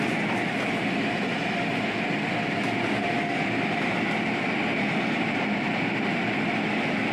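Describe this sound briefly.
Automatic car wash heard from inside the car: spinning cloth-strip brushes and water spray rushing against the body and windows in a steady wash of noise, over a faint steady hum from the wash machinery.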